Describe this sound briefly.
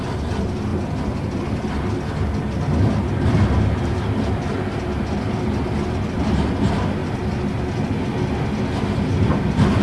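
Caledonian Sleeper train running along the track, heard from the front: a steady rumble of engine and wheels with a low hum, and scattered clicks of the wheels over the rails.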